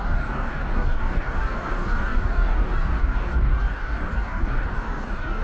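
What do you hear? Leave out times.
Twin GE90 turbofans of a Boeing 777F freighter at takeoff power during the takeoff roll and liftoff: a loud, steady jet noise over a deep rumble.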